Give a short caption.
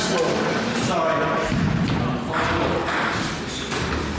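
Table tennis rallies: the ball clicks sharply and repeatedly off the bats and the table, in short runs of hits with pauses between points. People are talking in the background.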